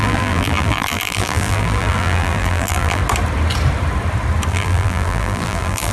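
Small metallic clicks and taps of a hand tool working a car battery terminal: a quick run of clicks about a second in, then single clicks a few seconds later.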